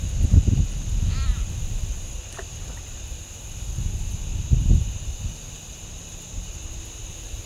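A steady, high-pitched drone of insects at a pond edge, with a short harsh animal call about a second in. A couple of low thumps, about half a second in and near five seconds, are the loudest sounds.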